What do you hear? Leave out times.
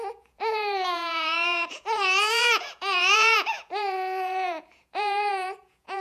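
A baby crying hard and without letting up.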